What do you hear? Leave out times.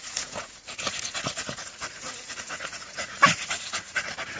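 A beagle panting, in short, irregular breaths.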